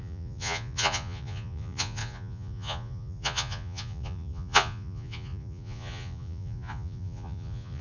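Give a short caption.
Scattered metal clicks and taps of a 9/16-inch wrench working the steel bolts that mount a pressure-washer pump to its engine, over a steady low hum.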